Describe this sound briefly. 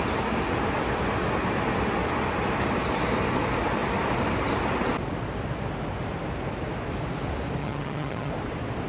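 Wild birds giving short, high chirps now and then over a steady rushing background hiss.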